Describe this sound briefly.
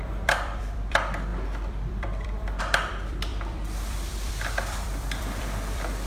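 Hand work on a KingSong KS-16 electric unicycle's plastic shell: scattered clicks and knocks over a steady low hum.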